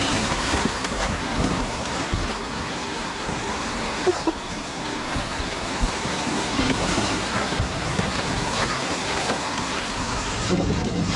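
Shallow river rapids rushing around a kayak, with short splashes and knocks from paddling through the riffle and wind buffeting the microphone.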